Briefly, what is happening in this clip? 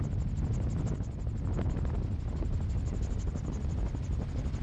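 Magni Gyro M16 gyroplane's engine and spinning rotor running through a landing onto a grass strip, heard from the cockpit as a deep, steady drone.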